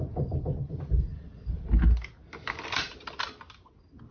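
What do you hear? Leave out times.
Gas blowback airsoft Hi-Capa pistol, mounted in a carbine kit, being fired on gas to check that it cycles.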